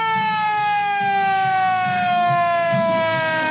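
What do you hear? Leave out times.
Mechanical siren winding down: one long loud wail sliding slowly and steadily down in pitch.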